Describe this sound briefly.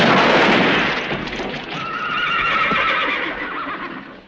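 A horse neighing.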